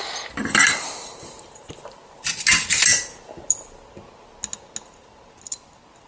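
Hands handling a soldering iron and solder wire on a workbench: rustling, a brief louder clatter about two and a half seconds in, then a few faint ticks.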